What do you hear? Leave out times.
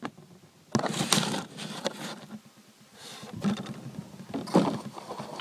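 Irregular knocks and bursts of rustling noise.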